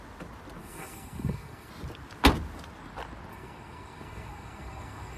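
Peugeot 2008's tailgate being shut: one sharp slam a little under two and a half seconds in, after a couple of softer knocks.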